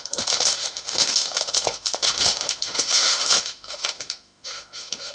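Crinkling and tearing of a trading-card booster pack's plastic wrapper being worked open by hand: a busy run of crackles for about three and a half seconds, then only a few faint crinkles.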